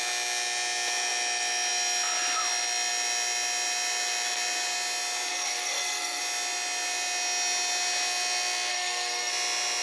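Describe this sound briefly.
Outback MX-60 MPPT solar charge controller humming steadily while running, a faint electrical hum made of several steady high tones.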